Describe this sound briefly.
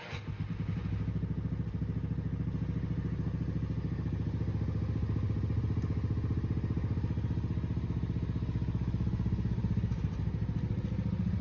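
Porsche 936 Junior children's car's small engine starting from cold.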